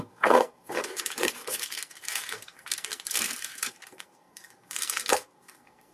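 Clear plastic bag crinkling as gloved hands slide a figure out of it: a run of irregular rustles that stops about five seconds in.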